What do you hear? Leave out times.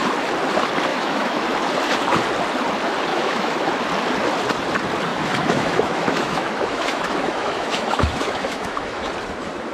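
Shallow rocky creek running steadily, with faint whining vocal noises from a person now and then.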